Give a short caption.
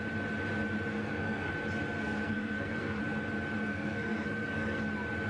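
Steady machine hum with a constant high-pitched whine, from a kitchen appliance running, such as an extractor hood fan or a cooktop.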